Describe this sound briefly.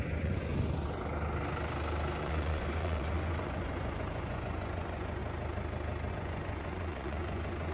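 Road traffic on a snow-covered street: cars driving past one after another, swelling and fading, over the steady low hum of a heavy engine running nearby.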